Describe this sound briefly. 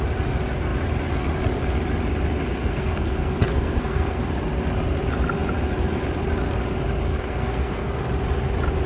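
Robot vacuum running, heard from a camera riding on it: a steady motor and brush hum.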